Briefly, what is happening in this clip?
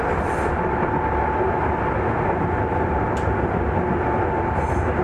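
Running sound inside a JR East 205 series 3100 motor car, with the whine of its MT61 traction motors and gearing over a steady rumble of wheels on rail.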